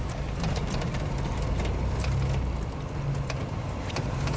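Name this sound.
truck engine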